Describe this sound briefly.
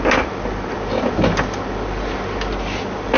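Light handling of multimeter probes and their leads on a laptop motherboard and silicone work mat: a few small, scattered clicks and taps over a low steady hum.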